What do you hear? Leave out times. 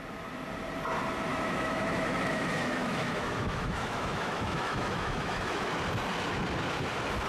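Electric-hauled intermodal freight train passing through a station. The locomotive approaches with a steady whine, growing louder.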